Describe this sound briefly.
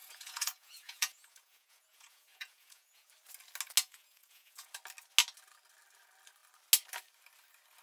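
Hand tools clinking and clicking on a motorcycle engine as a strap-type flywheel holder and puller are fitted to the magneto rotor and worked. Scattered sharp metal clinks with light scraping between.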